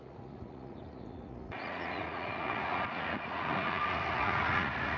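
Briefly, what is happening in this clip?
Jet airliner engines: first a faint rumble from a Boeing 757 climbing away.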